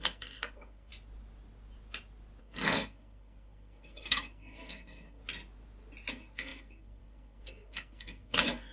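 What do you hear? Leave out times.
Plastic casing and circuit board of a plug-in ultrasonic insect repeller being handled during a teardown.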